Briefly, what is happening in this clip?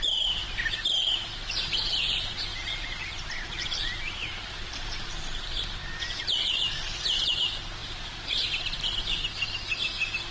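Eurasian coot chicks peeping on the nest: rapid, high, thin cheeps in clusters, with short lulls between them.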